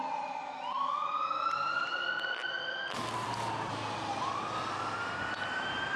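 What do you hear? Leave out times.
Emergency vehicle siren on a wail.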